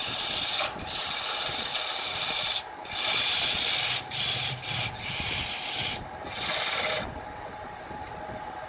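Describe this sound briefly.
A wood lathe runs with a steady hum while a hand-held turning tool cuts into the spinning wood blank.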